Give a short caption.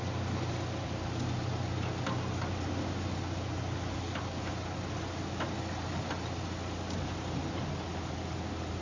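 Miniature train running along its track: a steady low engine drone with a noisy rumble of the ride, broken now and then by single sharp clicks or knocks.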